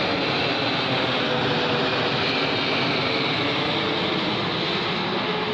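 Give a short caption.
Boeing 777-300ER airliner with its twin GE90 turbofans, landing gear down on final approach, passing overhead.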